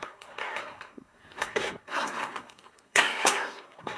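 Irregular clunks, rustles and scrapes of steel roofing being handled and positioned on the roof, with one sharp, loud scrape about three seconds in. The drill is not running.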